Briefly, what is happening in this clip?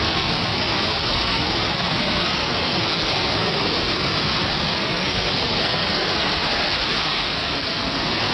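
Sea water surging and churning over rocks in a steady rush of surf.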